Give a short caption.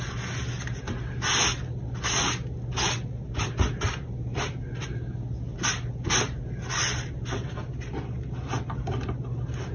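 Paintbrush strokes on rough watercolor paper: a series of short, irregular scratchy swishes, a few of them longer and louder, over a steady low hum.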